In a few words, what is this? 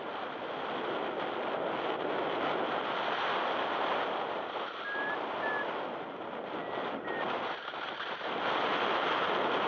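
wind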